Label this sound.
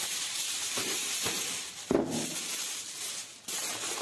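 foil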